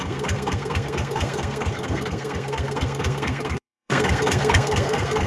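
Small fishing boat's engine idling with an even chugging, about six beats a second. The sound drops out for a moment about four seconds in, then the engine carries on unchanged.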